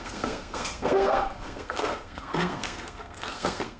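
Cardboard packaging being handled and opened: scattered rustles and light knocks of small boxes and flaps. A short voiced exclamation about a second in is the loudest sound.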